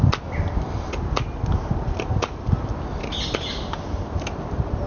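Knife blade pushed down along the end of a wooden peg braced on a log chopping block, carving it to a point: a sharp crack about once a second as each sliver of wood shears off.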